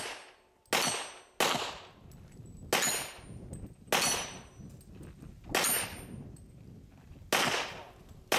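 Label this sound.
handgun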